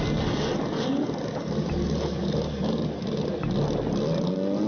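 Drag-race car's engine running and being revved while staged at the start line, with a rev that rises and falls near the end.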